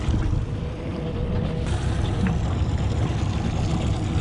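Boat motor running steadily with a low, even drone and a faint steady hum over it.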